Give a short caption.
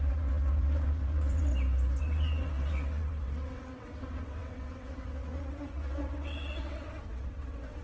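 Metallic green blowflies buzzing around a stinking elephant foot yam flower, a steady wavering drone.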